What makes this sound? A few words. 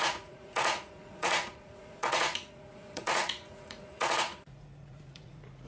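leather case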